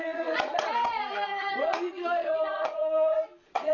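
A group of voices singing together, with a few sharp hand claps cutting through; the singing breaks off briefly near the end and picks up again.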